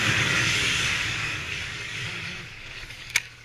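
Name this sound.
motorcycle engine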